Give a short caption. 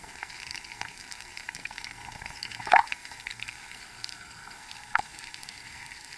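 Irregular sharp clicks and knocks of scuba gear bumping the underwater camera housing, heard through the housing over a faint steady hiss.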